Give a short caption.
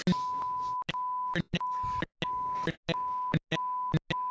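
Censor bleep tone sounding again and again, about a dozen short bleeps in a row.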